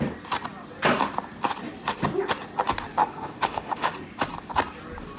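Kitchen knife chopping and mincing chilies and garlic on a cutting board: quick, uneven knocks of the blade on the board, about three to four a second.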